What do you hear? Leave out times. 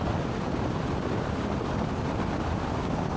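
Steady wind rush over the microphone from a BMW R 1200 GS Adventure at road speed, with the bike's boxer-twin engine running underneath.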